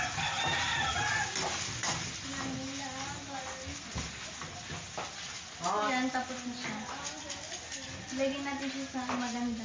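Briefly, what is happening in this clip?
Noodles stir-frying in a wok over a gas burner.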